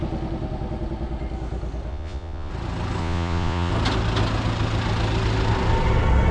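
Motor vehicle engine running, the hum getting louder and steadier from about two and a half seconds in.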